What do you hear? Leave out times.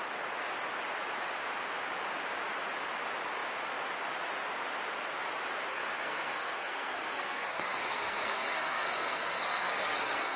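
Steady heavy hiss of rain in the rainforest.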